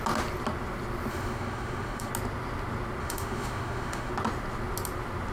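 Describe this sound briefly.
Scattered clicks and taps of a computer keyboard and mouse.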